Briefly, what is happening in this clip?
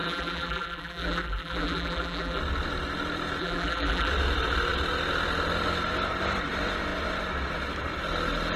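Go-kart engine heard from the kart's onboard camera, its revs rising and falling again and again with the throttle, under a steady hiss.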